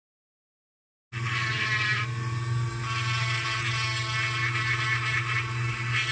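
Handheld rotary tool with a small sanding bit running against a wooden carving: a steady motor hum with a rough grinding hiss that swells and eases as the bit presses on the wood. It starts suddenly about a second in, after silence.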